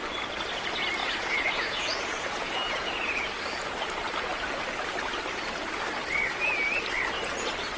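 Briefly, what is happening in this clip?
Steady rushing of flowing water, like a stream, with scattered short bird chirps over it.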